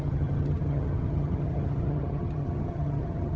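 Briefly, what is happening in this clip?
Cabin noise inside a Van Hool TX16 Alicron coach on a Scania K360 chassis: the steady rumble of the rear-mounted engine and road noise.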